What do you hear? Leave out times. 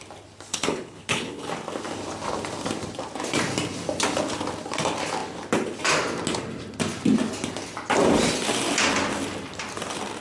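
Hollow plastic ball-pit balls clattering and rustling against each other as they are pushed, stirred and tossed about, in irregular bunches with louder clatters now and then.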